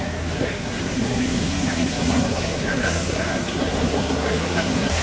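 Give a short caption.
Construction machinery engines running steadily under workers' voices.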